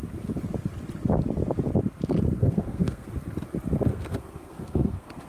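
Wind buffeting the microphone in uneven low rumbling gusts.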